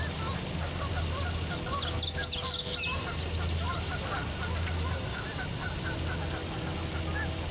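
A wetland chorus of distant waterfowl calls and small-bird chirps. A brief flurry of high whistled notes comes about one and a half to two and a half seconds in, all over a steady low hum.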